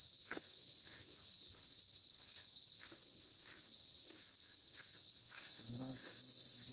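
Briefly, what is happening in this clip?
A chorus of cicadas, an unbroken high-pitched buzz.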